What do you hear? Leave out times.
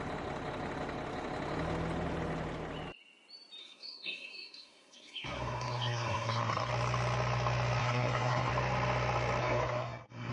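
Truck engine running steadily in several spliced sections that cut off abruptly.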